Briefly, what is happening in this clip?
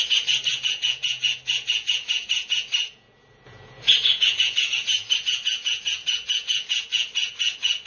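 Kingfisher calling.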